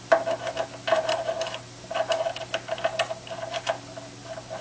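Light metal-on-metal clicks and taps with a brief ring, irregular, several a second, starting just after the start: small tools being handled and fitted at the cross slide and tool post of a Sherline benchtop lathe.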